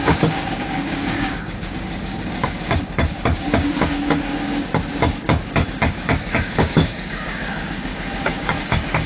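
Wooden mallet striking a carving gouge into teak in quick, even taps, about three to four a second, with two short pauses. A steady hum comes and goes behind the taps.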